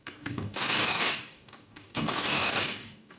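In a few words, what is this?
impact wrench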